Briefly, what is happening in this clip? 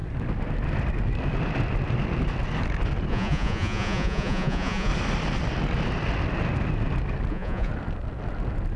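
Heavy wind buffeting the onboard camera microphone of an Art-Tech Diamond 2500 electric RC glider in flight. A faint high whine, the electric motor's, rises and falls in pitch now and then.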